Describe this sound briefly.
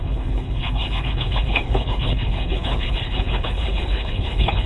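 Hand file scraping across the spine of a steel balisong knife blade, cutting rope-pattern filework.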